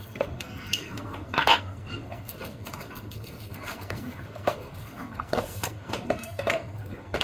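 Pots, pans and lids clattering and knocking against each other as dishes are washed by hand, with irregular sharp clanks, the loudest about one and a half seconds in and several more in the second half.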